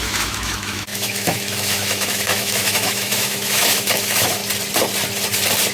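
Plastic parcel wrapping crinkling and rustling as it is cut open with scissors, with irregular sharp crackles and snips.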